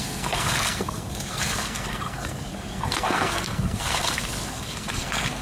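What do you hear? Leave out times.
Footsteps wading through shallow muddy water.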